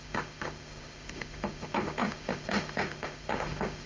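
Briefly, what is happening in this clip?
Small plastic toy figures and their accessories clicking and tapping against each other and a wooden tabletop as they are handled: an irregular run of light clicks.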